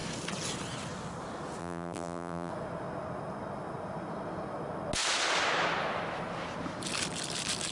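Keller Pyro Cracker firecracker going off about four and a half seconds in: a single sharp, loud bang whose echo fades away over a second or so.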